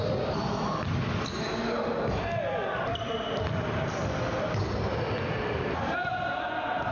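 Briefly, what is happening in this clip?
A basketball bouncing on a hardwood gym floor during dunk attempts, with people's voices talking indistinctly.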